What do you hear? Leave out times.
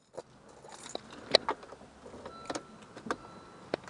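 Keys jangling and a few clicks.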